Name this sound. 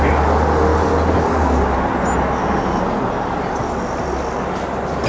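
street traffic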